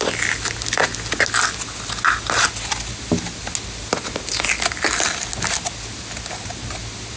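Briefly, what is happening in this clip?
Glitter slime being peeled and scraped by hand out of a plastic tray, with irregular sticky crackles, clicks and short tearing sounds, over a steady low hum.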